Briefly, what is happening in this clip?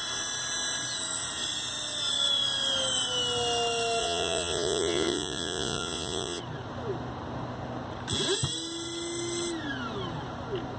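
A 2001 Ford alternator running as an electric motor on a brushless speed controller, with a high-speed whine and hiss. Its pitch falls as it slows.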